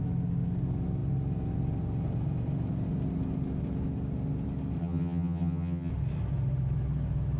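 1997 Pontiac Trans Am WS6's LT1 V8 pulling under throttle through an aftermarket Borla exhaust, heard from inside the cabin at highway speed. The engine drone rises slowly with the revs, then eases back near the end.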